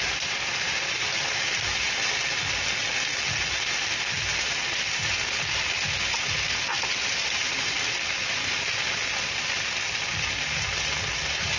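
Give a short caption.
Chicken and kimchi fried rice sizzling steadily on a hot round grill pan over a portable gas stove. A few sharp clicks of the spoon and chopsticks striking the pan cut through.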